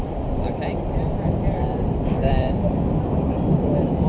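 Wind buffeting the camera microphone: a loud, uneven rumble, with faint voices in the background.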